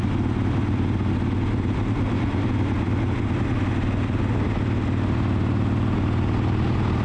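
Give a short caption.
Harley-Davidson V-twin motorcycle engine running while riding along, with wind and road noise.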